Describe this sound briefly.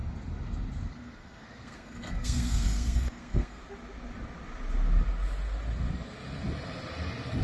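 Articulated lorry driving past at close range.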